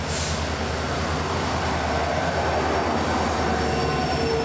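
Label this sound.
freight train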